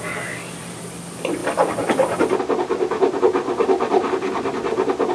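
A man making a rapid, rhythmic pulsing sound with his mouth through pursed lips, starting about a second in.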